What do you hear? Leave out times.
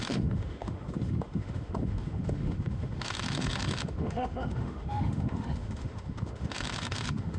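Racehorses walking on a sandy path, their hoofbeats mixed with several short bursts of hissing noise and people talking in the background.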